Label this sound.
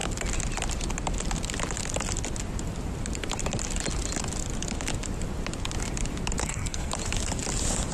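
falling snow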